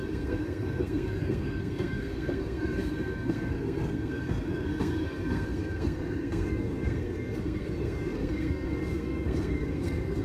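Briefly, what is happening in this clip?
BNSF coal train's gondola cars rolling past on the rails: a steady, even rumble of wheels on track, with a faint steady high tone above it.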